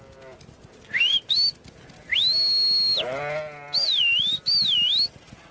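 A shepherd's whistled herding commands to working border collies, each a clear high whistle: a short rising one, a long steady one, one that dips and rises twice, and another steady one near the end. Sheep bleat in between, one falling bleat loudest about three and a half seconds in.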